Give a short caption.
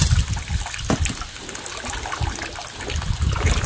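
Shovel working through wet, settled dirt and water at the bottom of a plastic mixing tub: irregular scraping, squelching and trickling of muddy water.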